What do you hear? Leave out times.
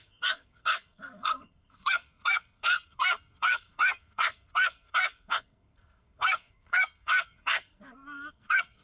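Three-month-old border terrier puppy barking at a fox through a fence.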